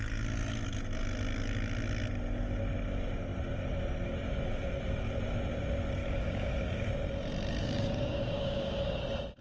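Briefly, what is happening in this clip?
ATV engine running under way at road speed, heard from the rider's helmet with wind noise on the microphone.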